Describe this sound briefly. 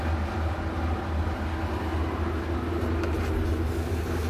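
Newborn kittens mewing.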